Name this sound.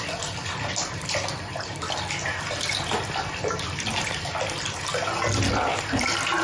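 water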